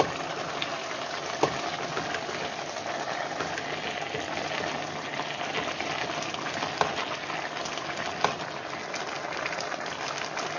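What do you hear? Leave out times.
Chicken drumstick and carrot stew cooking in a stainless steel pot with a steady sizzle.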